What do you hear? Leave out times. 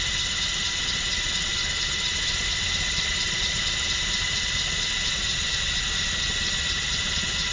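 Inside the cabin of an MH-60 Jayhawk helicopter in steady flight with the door open: the loud, even rumble of the rotors and twin turbine engines, with a steady high whine over it.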